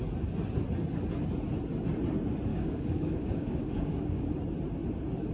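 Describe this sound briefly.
New York City subway train running at speed through a tunnel, heard from inside the car: a steady, loud rumble of wheels on rails.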